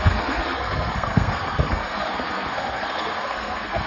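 A creek in fast, full spring flow, its water rushing steadily. A few low bumps come through near the start and again about one and a half seconds in.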